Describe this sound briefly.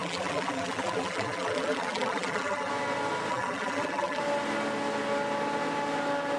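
Claas Jaguar 960 self-propelled forage harvester running at full working speed while chopping whole-crop cereal.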